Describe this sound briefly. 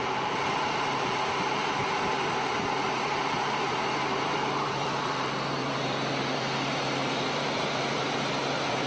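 Steady drone of an aircraft's engine heard from inside the cabin, holding an even pitch.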